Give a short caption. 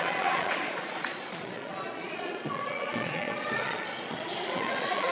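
A basketball being dribbled on a hardwood gym floor during play, with spectators' voices and shouts echoing in the large gym.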